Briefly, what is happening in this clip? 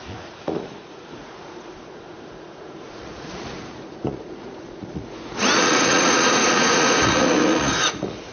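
Cordless drill boring 1/8-inch holes through plastic Hyfax runners into a plastic sled hull.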